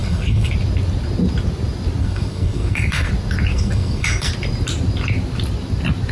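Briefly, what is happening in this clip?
A Russian Blue cat eating dry kibble from a bowl: faint, irregular crunching clicks as it chews.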